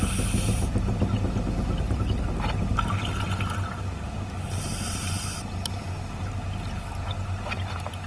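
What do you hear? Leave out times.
Scuba diver breathing through a regulator underwater.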